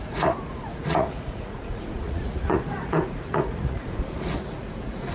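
Chef's knife chopping on a thick round wooden cutting board: about seven sharp, irregularly spaced strokes with short pauses between them.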